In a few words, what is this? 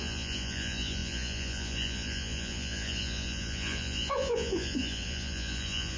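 insects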